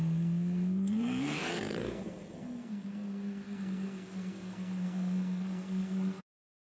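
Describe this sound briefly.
Hamann-kitted BMW M5's twin-turbo V8 running and blipped through its quad exhaust, in several short cuts with brief breaks.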